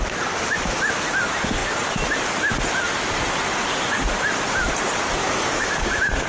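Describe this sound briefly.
Birds chirping in quick, repeated short notes, with faint irregular knocks of footsteps and camera handling.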